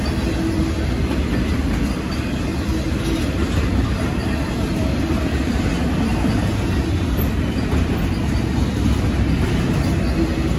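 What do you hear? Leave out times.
A long Norfolk Southern intermodal freight train rolling slowly past: a steady, unbroken rumble of wheels on rail.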